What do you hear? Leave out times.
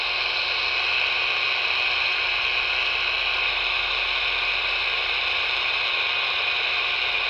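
Steady shortwave static hiss from a Tecsun portable radio's small speaker, tuned to 9580 kHz. No programme comes through: Radio Australia is off the air on that frequency, so only band noise is heard.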